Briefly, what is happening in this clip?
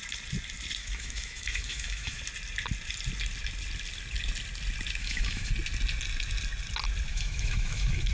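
Underwater ambience heard through a camera housing: a steady crackling hiss with scattered clicks over a low rumble of moving water.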